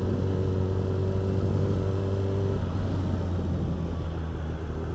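Suzuki Bandit motorcycle's inline-four engine running through an Ixil aftermarket exhaust, a steady deep note whose pitch shifts about three to four seconds in.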